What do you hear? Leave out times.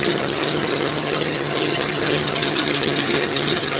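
Pratt & Whitney radial engine of a Zero Model 22 fighter idling steadily on the ground.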